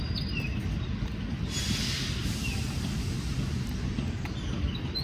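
Loaded sugarcane bins of a cane train rolling past on the rails with a steady low rumble. A brief hiss comes about one and a half seconds in.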